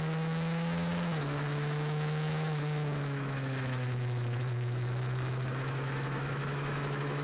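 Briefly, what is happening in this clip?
A Honda NSF100's single-cylinder four-stroke engine runs hard under the rider. Its pitch climbs.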